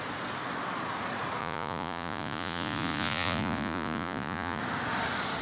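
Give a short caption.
Steady traffic on a multi-lane highway, cars and trucks passing.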